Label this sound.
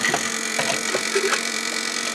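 metal tools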